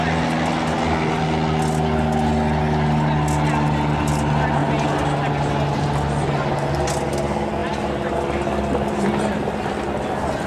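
Steady drone of a running engine, holding several fixed low tones, with one of them fading out about three-quarters of the way through. Indistinct voices chatter underneath.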